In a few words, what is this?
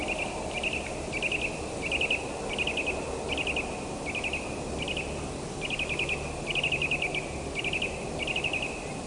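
woodpecker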